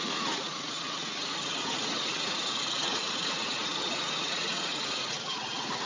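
Small vehicle's engine running steadily while the vehicle is under way.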